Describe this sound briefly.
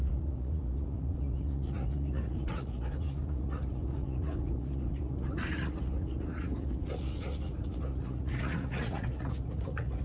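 A dog panting.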